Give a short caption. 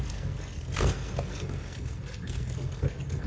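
A vintage racing car's big engine runs with a heavy low rumble and loud, irregular firing.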